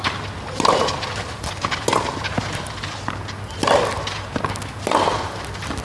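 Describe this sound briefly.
Tennis rally: a served ball.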